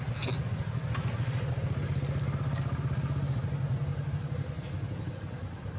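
A steady low engine rumble runs throughout, with a short sharp click about half a second in.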